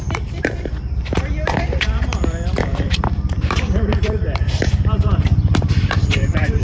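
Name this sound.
pickleball paddle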